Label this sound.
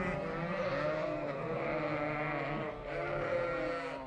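sheep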